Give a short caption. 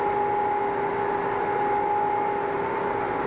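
A machine running steadily at constant speed, with an unchanging hum over a band of noise and no breaks or changes in pitch.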